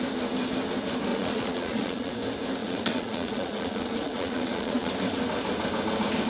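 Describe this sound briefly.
Small model Stirling engine running and driving a helicopter's spinning rotor: a fast, steady mechanical clatter that grows gradually louder.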